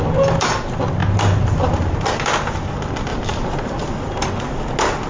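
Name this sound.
TV panel frame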